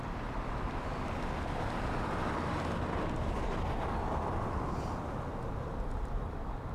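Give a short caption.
Road traffic outdoors: a car passing by.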